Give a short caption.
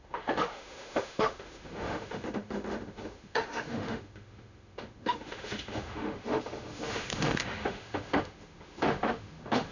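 Flexible metal shower hose being screwed by hand onto the outlet of an RV shower valve and handled against the plastic shower wall.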